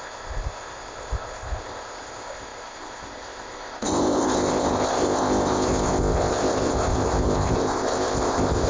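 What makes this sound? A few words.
stream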